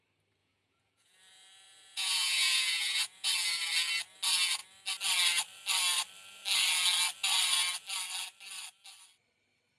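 Pen-sized mini rotary tool with an abrasive bit grinding a PVC model part. The small motor whines as it spins up about a second in. It then goes loud and gritty in a series of short passes on the plastic, with brief quieter gaps, and stops shortly before the end.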